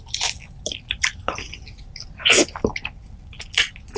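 Biting and chewing a lemon slice with its rind: a string of irregular wet clicks and crunches, the loudest a sharp one near the end.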